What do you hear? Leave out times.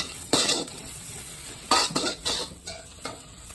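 Steel spatula stirring and scraping an egg and vegetable stir-fry in a metal wok, with irregular scrapes and knocks against the pan over a steady frying sizzle.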